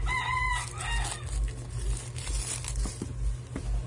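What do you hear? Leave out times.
Plastic shrink-wrap crinkling and tearing as it is peeled off a small cardboard box, in scattered crackles.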